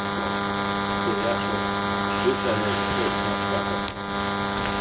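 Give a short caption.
Steady electrical mains hum with many overtones on the sound system, with a faint, distant voice beneath it.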